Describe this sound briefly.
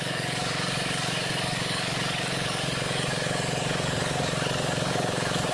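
Greaves MK12 single-cylinder air-cooled petrol engine running steadily, freshly rebuilt with new piston rings and running smoothly.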